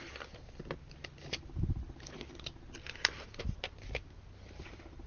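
Pages of a glossy printed catalogue being riffled and turned by hand: faint paper rustles and flicks, with two soft thumps about two seconds and nearly four seconds in.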